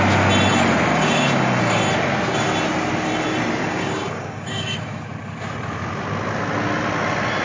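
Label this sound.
excavator engine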